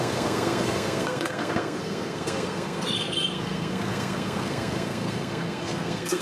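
Steady roadside traffic noise with faint voices. Sharp clinks of steel serving vessels come about a second in and again near the end, and a short high beep sounds about three seconds in.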